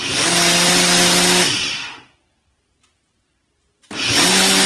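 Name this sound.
blender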